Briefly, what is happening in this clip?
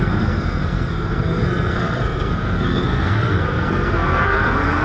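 Several sport motorcycles' engines running and revving, their pitch rising and falling again and again, over a steady low rumble.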